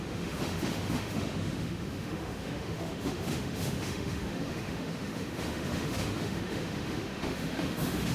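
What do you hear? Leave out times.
Freight cars of a long mixed train rolling past: a steady rumble of steel wheels on rail, with repeated clicks as the wheels pass over rail joints.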